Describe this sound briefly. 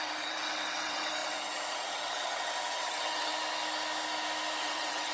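Electric polishing machine running steadily, its pad spinning against car window glass coated in wet glass-polishing paste, with a hiss of the pad rubbing over the glass.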